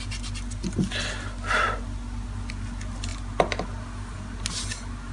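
Pen scratching on paper in a few short strokes while a plastic protractor is moved about on the sheet, with scattered light clicks, over a low steady hum.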